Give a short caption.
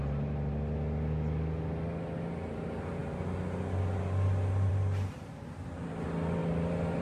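Cummins N14 inline-six diesel in an International truck pulling under load, heard from inside the cab.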